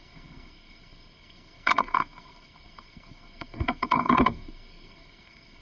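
Two short bursts of splashing and knocking, the second longer and fuller, as a hooked bass thrashes at the surface beside the canoe while it is brought in to be landed.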